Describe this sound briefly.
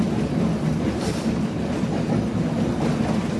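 A passenger train running along the track, heard from inside the car: a steady rumble with a few faint clicks from the wheels.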